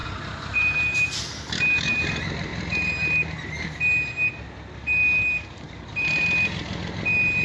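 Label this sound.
reversing alarm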